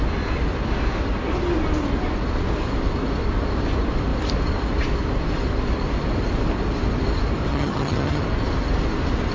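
Heavy rain and city street traffic: a steady wash of noise with a deep rumble underneath.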